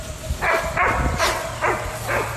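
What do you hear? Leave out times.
Cane Corso puppy barking in short, high yaps.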